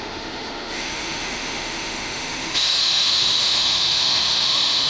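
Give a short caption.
Ikarus 280 articulated bus with its Rába D10 six-cylinder diesel.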